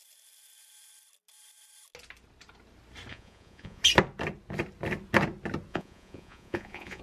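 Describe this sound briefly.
Ice cubes and tomato pieces clattering and clinking into a glass blender jar, with knocks of the jar and its blade lid being handled.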